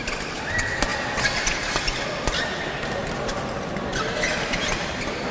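Badminton rackets striking the shuttlecock in a doubles rally: a string of sharp hits about a second apart, over the background noise of the hall.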